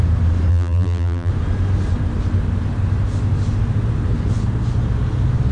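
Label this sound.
engine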